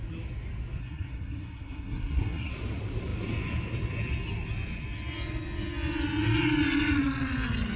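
Low steady rumble of wind or surf, with a passing motor's drone rising out of it from about halfway in, loudest near the end and then falling in pitch as it goes by.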